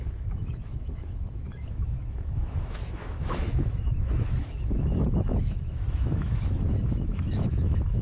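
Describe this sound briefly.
Wind buffeting a camera microphone in a steady low rumble, with small waves slapping against a plastic kayak hull now and then.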